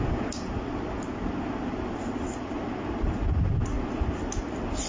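Light clicks and small rattles from a 3110 tripod's metal legs and leg clips as they are handled, extended and spread, with a few soft low knocks a little past halfway.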